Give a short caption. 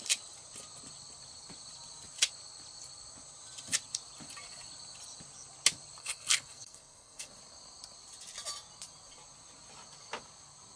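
Steady high-pitched insect chorus throughout, with scattered sharp knocks and clicks.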